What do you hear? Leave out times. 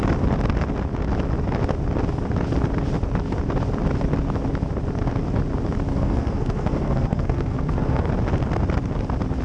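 Steady wind buffeting the microphone of a Ranger Z118c bass boat running at speed. Underneath is the steady drone of its Mercury 150 Pro XS outboard and the rush of the hull over the water.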